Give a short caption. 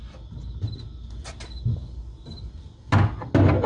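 Hinged plywood cabinet doors being handled and pushed shut: scattered wooden clicks and thunks.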